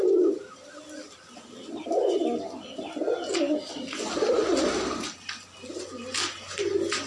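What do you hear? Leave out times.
Domestic pigeons cooing in repeated low phrases with short gaps between them, with a few sharp clicks in between.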